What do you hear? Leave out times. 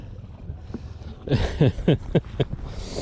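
Wind and choppy lake water around an open boat.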